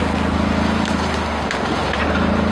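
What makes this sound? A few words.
car engine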